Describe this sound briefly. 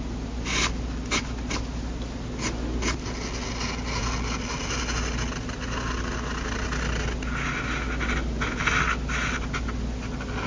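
Extra-fine nib of a Faber-Castell Hexo fountain pen scratching across drawing paper in many short, quick hatching strokes.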